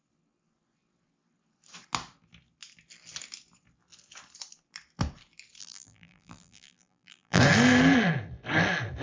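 Clicks and knocks of a Tescom countertop blender's plastic jar and lid being handled, then the blender motor starts in four short pulses, each rising and falling in pitch, as it chops pineapple chunks into juice.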